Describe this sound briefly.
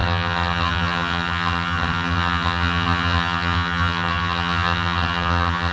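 A car driving along a road: steady low rumble of engine and tyres with a broad road hiss, unbroken throughout.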